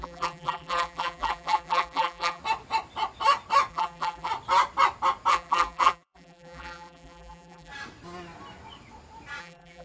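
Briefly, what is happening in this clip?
Chickens.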